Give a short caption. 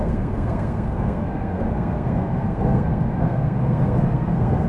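Inside a JR Marine Liner electric train running at speed: a steady low rumble of wheels on rail and running gear.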